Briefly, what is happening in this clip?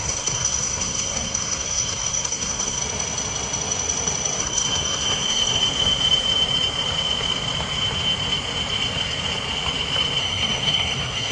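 Model train running along the layout's track, its wheels rolling over the rails.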